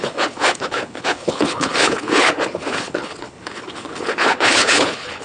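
Cardboard box packaging handled by hand: the inner tray with its end caps slid out of the outer sleeve, in an irregular run of short scrapes and rustles, with a longer rustle past the middle.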